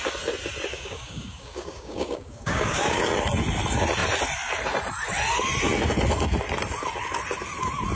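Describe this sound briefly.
Small toy remote-control car's electric motor whining as it drives, its pitch rising and falling with the throttle, over a steady low rumble.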